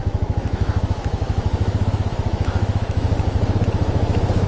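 Royal Enfield Meteor 350's single-cylinder engine running steadily, its firing pulses close and even, heard from the handlebars as the motorcycle rides into a stream crossing.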